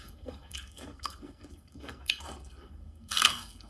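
Close-up chewing of a mouthful of rice, with fingers scraping and picking the last of the food together on a ceramic plate in short, irregular clicks and scrapes. A louder brief rasping noise comes about three and a half seconds in.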